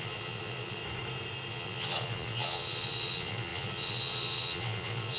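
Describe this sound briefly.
Tormach PCNC 1100 CNC mill drilling small holes in a stainless steel plate with a 3/32-inch drill bit, with flood coolant spraying. The spindle gives a steady hum and whine, and a high squealing tone comes and goes several times as the bit cuts.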